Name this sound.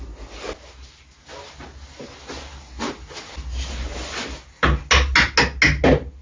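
workbench handling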